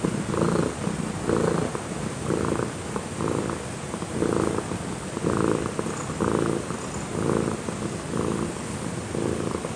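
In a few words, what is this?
cat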